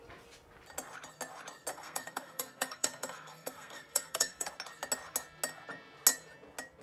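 A spoon clinking against a cup, many quick light clinks over about six seconds, as in stirring coffee. A soft rushing sound rises near the end.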